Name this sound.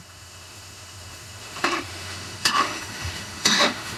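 stirring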